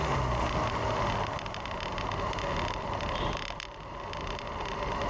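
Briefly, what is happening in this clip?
City road traffic: cars and a bus running in the lanes alongside, over steady noise from riding along the bike lane.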